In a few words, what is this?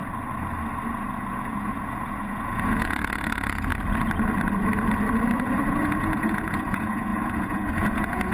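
car engine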